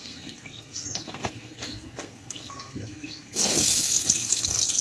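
Cooking oil trickles into an aluminium pan. About three and a half seconds in, chopped onions drop into the hot oil and start sizzling loudly, with faint bird chirps before that.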